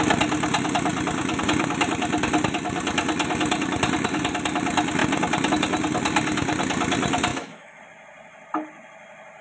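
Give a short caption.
An engine running steadily.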